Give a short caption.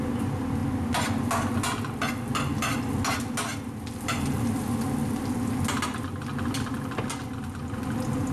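Chopped garlic and onion frying in oil in a wide aluminium pan.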